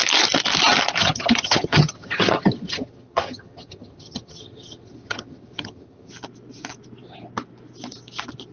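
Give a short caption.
Trading-card pack wrappers being torn open and crinkled, in two long spells of rustling and tearing. Light clicks and ticks of cards being handled fall between the spells.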